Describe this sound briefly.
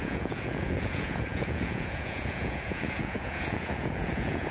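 Container freight train passing at a distance, a continuous rumble.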